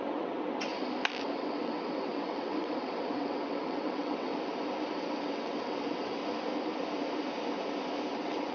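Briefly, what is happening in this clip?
TIG arc brazing silicon bronze filler onto a steel patch on a radiator port.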